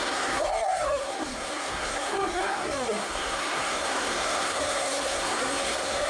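Vacuum cleaner running steadily at full suction: a loud rush of air with a thin high whine on top, as its hose nozzle is worked over a shag rug.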